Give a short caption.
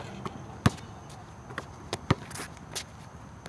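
A basketball bouncing on an outdoor hard court, with sharp thuds at an irregular pace as it is dribbled and passed back and forth. A few brief stretches of voice come in between.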